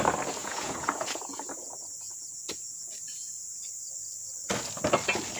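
Two spells of rustling, scraping and knocking as oil palm fruit bunches are handled during truck loading, the first right at the start and the second about four and a half seconds in. A steady high insect whine runs under both.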